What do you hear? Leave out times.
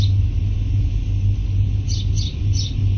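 A steady low rumble.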